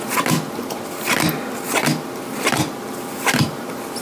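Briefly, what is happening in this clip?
2014 Bowman Chrome football cards being flicked one at a time from the front of a hand-held stack to the back.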